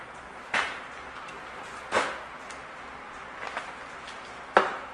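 Handling knocks on a metal workbench as a DRO display unit and a spray can are set against each other and moved: three sharp knocks about a second and a half apart, the last the loudest, with a few faint clicks between.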